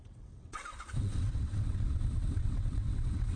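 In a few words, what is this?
motorcycle engine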